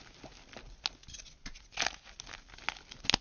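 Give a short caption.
Dyed gym chalk blocks crushed and crumbled by hand: a continuous crunching, crumbling noise broken by frequent sharp snaps as pieces break apart, played back at double speed.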